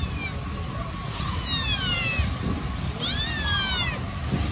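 Hungry kittens meowing: three high-pitched cries, each under a second long and falling in pitch, the last one rising and then falling.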